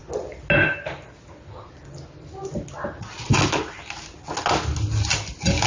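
Plastic cling film being pulled off its roll and stretched over a glass bowl, crinkling and crackling from about halfway through. A short knock about half a second in, as the chicken is handled in the glass bowl.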